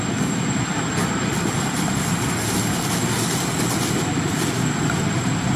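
Steady outdoor background rumble with a thin, constant high-pitched whine over it and a few faint ticks.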